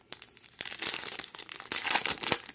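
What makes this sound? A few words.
card pack wrapper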